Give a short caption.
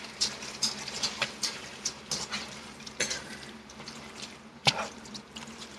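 Spatula stirring and scraping food around a frying pan, with light scattered scrapes and clicks.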